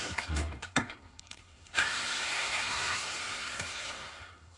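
Small cordless screwdriver running in short bursts as it backs out Torx T15 screws, with a few sharp clicks between bursts. The longest run, with a light whine, starts about two seconds in and fades out near the end.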